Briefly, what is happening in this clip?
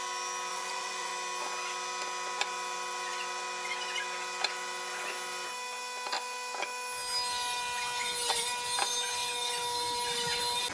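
Workshop woodworking machinery running: a steady motor hum throughout.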